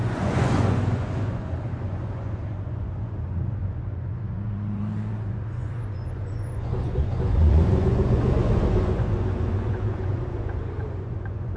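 Steady low rumble of a car driving, heard from inside the cabin, which cuts off abruptly near the end. A baby's crying trails off right at the start.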